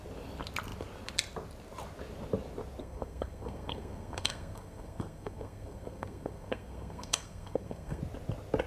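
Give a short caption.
Close-up chewing of firm boiled velvet bean (mucuna) seeds, with short sharp mouth clicks at irregular intervals.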